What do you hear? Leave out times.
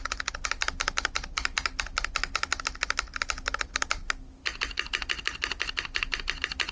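Mechanical keyboard typing on a Rexus Daxa M61 aluminium-case board with lubed KTT Rose linear switches and cherry-profile keycaps: fast, continuous keystrokes broken by a few short pauses.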